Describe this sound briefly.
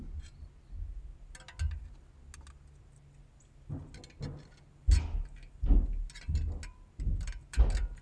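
Screwdriver working a steel anti-rattle spring clip onto a brake caliper.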